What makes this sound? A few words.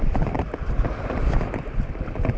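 wind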